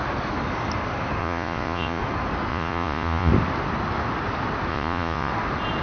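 Steady distant rumble of a city rail yard heard from far off. Wind buffets the microphone in two short low thumps, about three and a half seconds in and again near the end.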